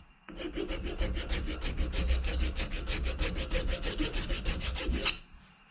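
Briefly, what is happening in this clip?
Wood rasp filing the flush-cut end of a wooden axe handle in the eye of the axe head, in quick back-and-forth scraping strokes.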